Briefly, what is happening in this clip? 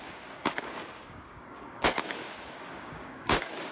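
A World Class 'Graffiti' 200-gram, 15-shot consumer firework cake firing: shots launch and break one after another.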